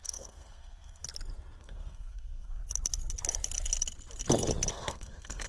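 Wind rumbling on the microphone, with water splashing as a hooked speckled trout is reeled to the surface and swung out of the water. The splashing gets louder and busier from about three seconds in.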